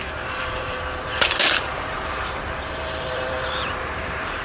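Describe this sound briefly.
Low steady background hum with three short knocks or clinks.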